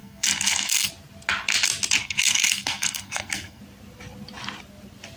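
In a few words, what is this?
Lego bricks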